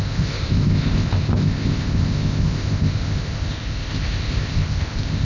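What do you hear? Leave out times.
Wind buffeting the microphone of a camera on a windsurf rig while sailing, a steady low rumble, with water washing past the board.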